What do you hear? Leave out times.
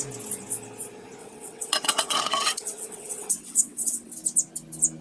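Steel motorcycle roller chain links clinking and rattling as they are handled.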